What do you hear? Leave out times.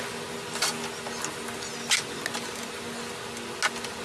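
Spoon stirring glue-and-detergent slime in a plastic tub, with irregular clicks and light knocks as it scrapes and taps the container sides. A steady low hum runs underneath.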